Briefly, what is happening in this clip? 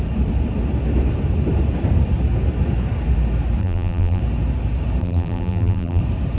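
Electric commuter train running along the line, heard from inside the carriage: a steady low rumble of wheels on rails.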